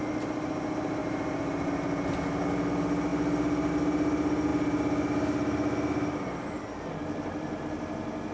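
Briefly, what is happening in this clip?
Cummins ISBe diesel of a city bus heard from the passenger cabin, pulling with slowly rising engine pitch and a high whine.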